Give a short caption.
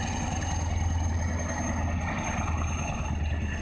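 Work-train locomotive engine running with a heavy, pulsing low rumble as the train rolls slowly past.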